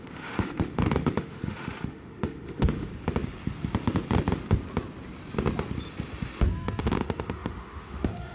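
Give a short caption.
Fireworks show: aerial shells bursting in a dense, irregular run of bangs and crackles.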